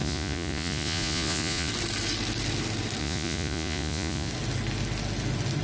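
Vegetable omelette egg sizzling in a nonstick frying pan: a steady fine crackle that swells a little about half a second in, with a steady low hum underneath.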